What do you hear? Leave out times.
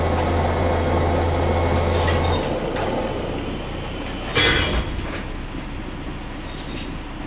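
Log loader's diesel engine and hydraulic system working as the raised cab is lowered.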